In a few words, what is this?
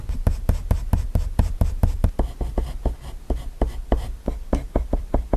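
colored pencil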